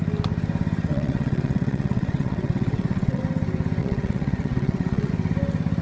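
A small engine running steadily at an even, fast pulse, with short scattered tones above it.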